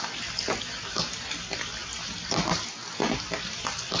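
Steady rain hissing on forest leaves, with a few sharp ticks from drips or twigs.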